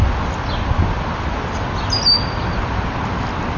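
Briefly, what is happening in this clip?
Songbirds calling.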